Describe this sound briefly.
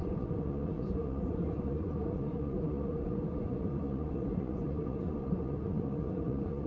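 Steady cabin noise of an Airbus A321 in flight, heard from a window seat beside the wing: a dense, even rush of airflow and engine noise with a constant hum running through it.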